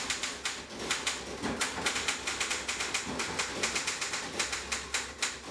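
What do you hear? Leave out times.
1932 Royal No. 10 standard manual typewriter being typed on steadily: a rapid run of typebar strikes with a few brief pauses.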